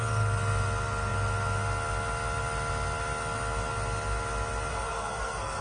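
Outin Nano portable espresso machine's electric pump running with a steady hum as it pushes water through the grounds, at the end of the brew.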